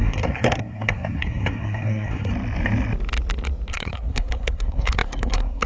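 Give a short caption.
Road racing bicycle riding at speed, heard from a handlebar-mounted camera: a steady rumble of wind on the microphone and tyres on tarmac.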